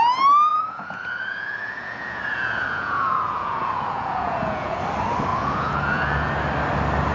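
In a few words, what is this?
police siren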